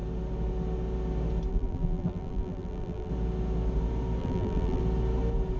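Mini excavator's diesel engine running steadily with a constant whine, heard from inside the closed cab as the machine swings.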